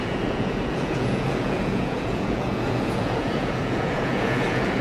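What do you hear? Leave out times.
New York City subway train running, growing steadily louder.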